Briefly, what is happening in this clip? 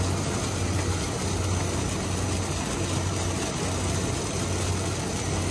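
Kubota DC-70 Plus combine harvester's diesel engine running steadily at constant speed, with the low, even drone of the machine's drives and no change in pace.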